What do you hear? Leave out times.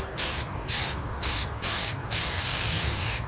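Aerosol spray-paint can hissing in many short bursts that stop and start again and again.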